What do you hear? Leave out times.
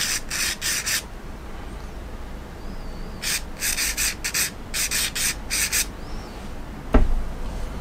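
Soft charcoal stick scratching across drawing paper in groups of short, quick strokes with pauses between them.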